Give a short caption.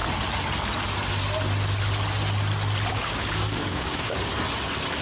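Muddy floodwater pouring and rushing over debris and a pipe, a steady watery hiss, with a low hum under it at times.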